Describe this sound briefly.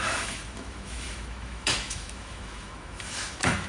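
Irregular clicks, taps and knocks of plastic housing parts and tools being handled during reassembly of a Medtronic IPC endoscopy console.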